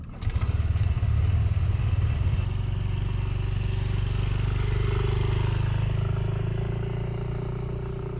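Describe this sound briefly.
Motor scooter being started: a click or two from the ignition.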